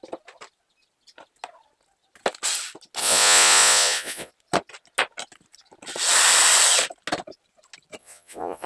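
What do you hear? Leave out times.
Electric drill driving screws into pre-drilled wooden pieces.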